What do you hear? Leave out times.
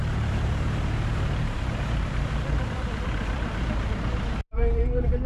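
Old jeep engines running as the vehicles drive through a shallow flooded stream crossing.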